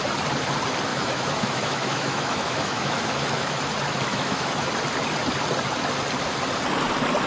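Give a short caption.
Small mountain brook running: a steady rush of flowing water.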